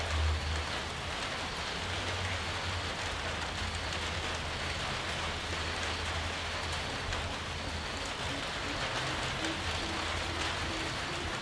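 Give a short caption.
Steady rain falling, an even hiss of drops.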